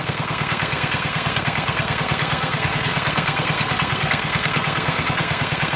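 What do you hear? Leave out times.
Engine of a well-drilling rig running steadily while it blows water up out of the newly drilled well to flush it clear.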